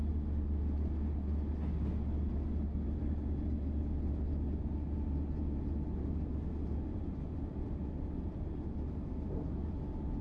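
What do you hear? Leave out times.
Inside a JR Central 313 series electric train running between stations.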